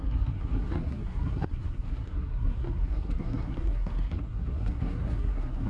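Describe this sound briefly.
Wind buffeting a handlebar-mounted camera's microphone, with the tyres of a Trek Remedy mountain bike rumbling over a dirt singletrack as it descends at speed; loud and steady throughout.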